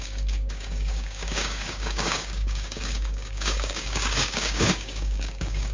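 Thin clear plastic bag crinkling irregularly as it is worked and pulled open by hand to free a silicone mold.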